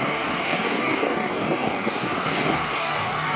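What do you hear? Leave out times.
Jet airliner engines.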